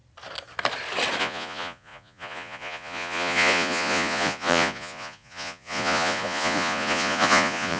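Crumpled paper packing rustling and crinkling as hands dig through a cardboard shipping box, in several long stretches broken by short pauses.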